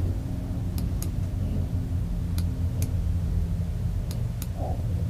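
Computer mouse clicked three times, each click a quick double tick of press and release, over a faint low hum.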